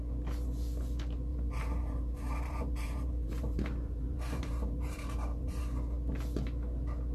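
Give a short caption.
Black Sharpie permanent marker drawn over paper in many short strokes at an uneven pace, going over the same lines again and again to make them thick. A steady low hum runs underneath.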